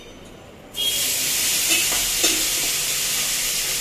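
Food sizzling steadily in a hot wok on a gas stove, starting abruptly about a second in, with a couple of light knocks of utensils.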